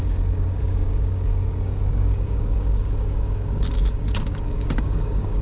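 Car running, a steady low rumble of engine and road, with a few short clicks or rattles about three and a half and four and a half seconds in.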